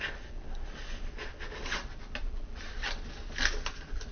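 Thermal-paper printout rustling in a handful of short crinkles as a cat nudges it with its head and a hand takes hold of it.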